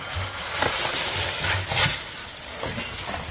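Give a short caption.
Plastic wrapping film crinkling and rustling as a large wrapped bundle is gripped and lifted, with a few scattered knocks.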